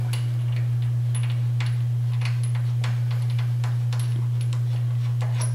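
Steady low hum under a string of faint, light clicks, about two a second and unevenly spaced, as a hydraulic floor jack is worked under the lower control arm.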